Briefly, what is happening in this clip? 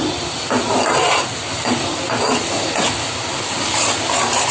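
Steel spoon scraping and clanking against a metal kadhai, about a dozen irregular strokes, while stirring a masala of onion, ginger-garlic paste and green chillies frying in oil with a little water. A steady sizzle runs underneath.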